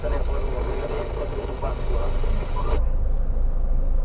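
Thin, band-limited talk from a car radio inside the cabin, cut off suddenly about three seconds in. A steady low rumble from the car, stopped in traffic, runs underneath.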